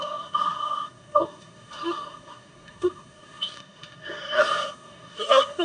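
A woman's breathy gasps and short sobbing cries in separate bursts, the loudest at the start and another pair near the end.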